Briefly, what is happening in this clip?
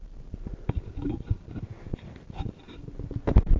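Mountain bike jolting over wet, slushy asphalt, heard through a cheap bike-mounted camera.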